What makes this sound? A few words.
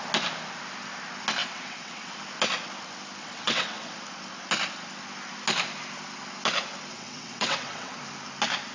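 tree chopping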